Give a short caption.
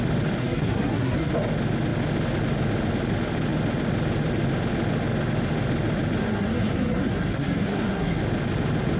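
New Holland tractor engine idling steadily while its front loader holds a pickup bed.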